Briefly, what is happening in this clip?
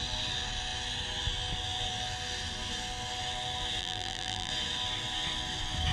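Zip-line trolley running along the steel cable, a steady high whirring hiss.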